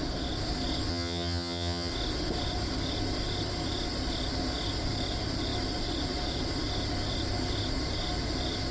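Insect chorus of crickets or katydids: a steady high-pitched trill, with a pulsed chirp repeating about twice a second.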